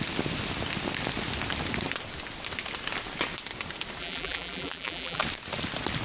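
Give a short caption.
Wood campfire crackling, with irregular sharp pops over a faint steady hiss.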